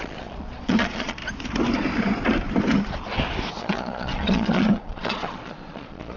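Dry grass and brush crunching and rustling under footsteps, with several sharp knocks and rattles as a bucket of scrap metal is carried along.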